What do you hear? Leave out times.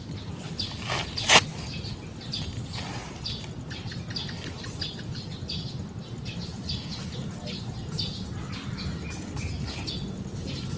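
Birds chirping with many short, repeated high calls, over soft rustling and scraping as leafy cuttings are handled and pushed into sand.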